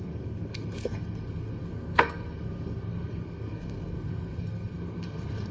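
Steady low hum in a kitchen, with light handling of food and plates and one sharp clink of crockery about two seconds in.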